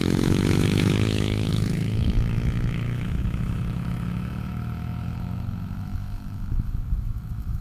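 Small mini dirt bike's engine passing close by, its pitch dropping as it moves off, then fading into the distance.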